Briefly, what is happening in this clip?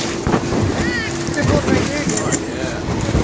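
A boat's engine running with a steady hum, under wind buffeting the microphone and water splashing around the hull.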